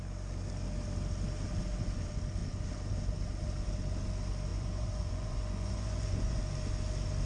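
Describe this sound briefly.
Small outboard motor running steadily at speed, pushing an inflatable boat through the water, with wind buffeting the microphone.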